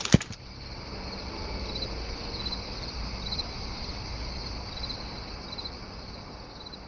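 A few last hand claps, then crickets chirping: a steady high trill with a faint chirp repeating about once a second.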